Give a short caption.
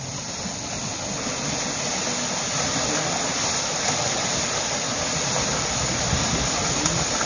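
Water gushing from a wide discharge hose into a pond as golden trout are released from a transport tank.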